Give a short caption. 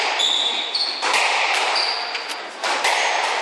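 Squash rally.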